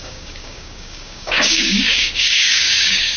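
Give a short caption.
Felt-tip markers drawing on paper: scratchy strokes and rubbing.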